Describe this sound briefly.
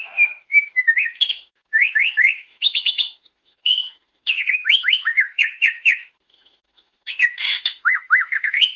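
Cucak ijo (green leafbird) singing.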